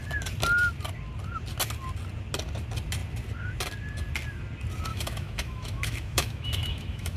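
Dry leaf crackling and rustling in irregular sharp clicks as it is waved and batted at in play. Short bird chirps come now and then, with a steady low rumble underneath.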